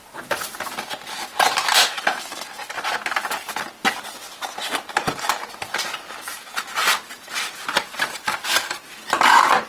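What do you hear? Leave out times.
A small cardboard retail box being handled and opened, its seal slit with a small metal tool and a plastic inner tray taken out: irregular scrapes, taps, clicks and rustles.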